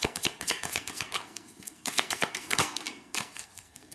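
A deck of oracle cards being shuffled by hand: a rapid patter of card edges slapping together for about two seconds, thinning into a few separate snaps before it fades near the end.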